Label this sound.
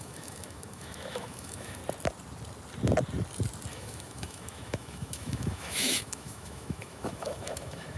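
fire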